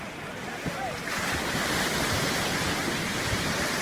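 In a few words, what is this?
surf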